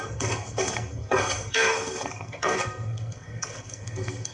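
Wooden spatula scraping and knocking in a stainless steel kadai while stirring chickpeas through hot salt, the metal pan ringing briefly after each stroke. The strokes come about every half second for the first three seconds, then give way to fainter scattered clicks.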